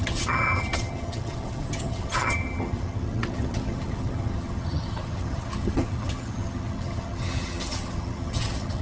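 Steady low background hum, with two short squeaky noises about half a second and two and a half seconds in.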